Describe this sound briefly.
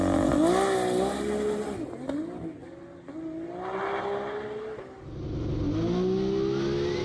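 A 2JZ straight-six drag-race Toyota Supra revs hard with its pitch wavering up and down during a smoky burnout, with tyre squeal.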